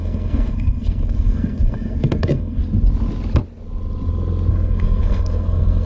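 Boat's outboard motor running steadily at trolling speed, a low drone, with clicks and knocks of a camera rig being handled close to the microphone; the loudest knock comes about three seconds in, and the sound drops out briefly just after it.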